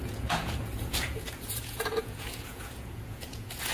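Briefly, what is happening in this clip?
Chopped onion scraped off a metal bench scraper into a plastic-lined crock pot and spread by hand: faint rustling and crinkling of the liner and food.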